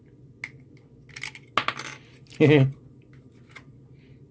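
Clear acrylic enclosure panels and brass standoffs clicking and clinking as they are handled and pressed together: several light clicks, the loudest a brief one about two and a half seconds in.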